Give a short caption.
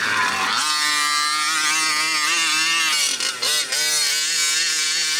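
1/5-scale Raminator RC monster truck's 49cc two-stroke gas engine revving up and down as the truck drives through snow, its pitch rising and falling with the throttle.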